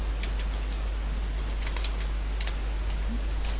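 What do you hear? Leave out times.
Computer keyboard typing: scattered light keystrokes as a username and password are entered, over a steady hiss and low hum.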